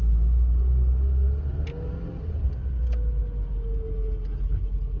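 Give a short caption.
Ford Escort Mk3's 1.1-litre Valencia OHV engine running while the car is driven and worked through the gears, heard from inside the cabin.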